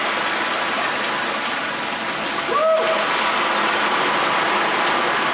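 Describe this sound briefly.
Jeep Wrangler wading through shallow flood water, a steady rush of engine and churning water.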